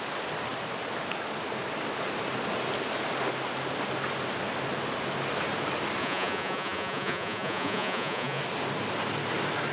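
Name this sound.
motorboat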